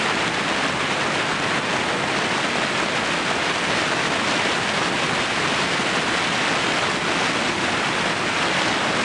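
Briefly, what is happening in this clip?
Steady, loud rush of airflow over a camera carried on the nose of an RC motor glider in flight, with no clear motor tone above it.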